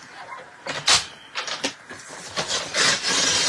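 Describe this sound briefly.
Sliding paper trimmer cutting black cardstock.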